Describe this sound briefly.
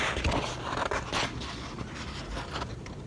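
A page of a paperback picture book being turned by hand.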